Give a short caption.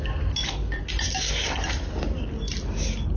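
Wooden chopsticks clicking and scraping against a porcelain bowl in irregular light taps as someone eats from it.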